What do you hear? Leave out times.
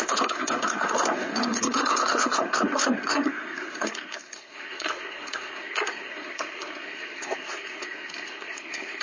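Rapid metallic clicking of a hand ratchet and clinks of steel tools as coilover mounting bolts are worked. The clicks come in two runs with a thinner stretch between them.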